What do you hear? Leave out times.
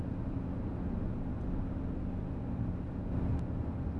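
Car engine and road noise heard inside the cabin while driving.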